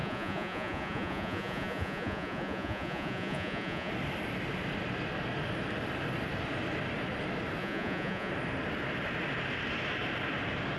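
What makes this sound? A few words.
jet airliner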